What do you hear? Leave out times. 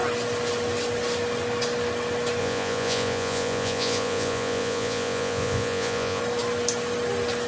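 A steady electric motor hum holding one unchanging pitch, with scattered light clicks and scrubbing from teeth being brushed.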